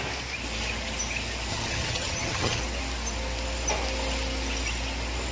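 An insect keeps up a steady, high-pitched trill that starts about half a second in, over a low rumble on the microphone.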